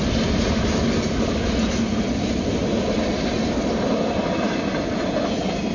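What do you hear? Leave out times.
Freight train cars rolling past on the rails: a steady rumble and rattle of boxcars and covered hoppers, with high wheel squeals coming and going.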